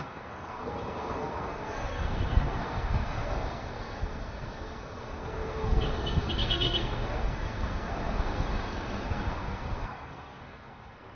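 Street traffic: motor vehicles passing close by, a rumbling engine-and-tyre noise that swells twice, with short high tones near each peak. The traffic noise drops suddenly near the end to a quieter background hum.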